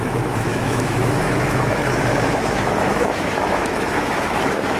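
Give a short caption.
Mitsubishi Pajero engine running as it tows a boat trailer.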